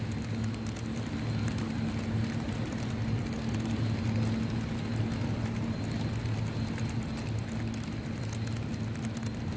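S gauge model trains running on metal track: a steady hum with the rumble of the cars rolling by.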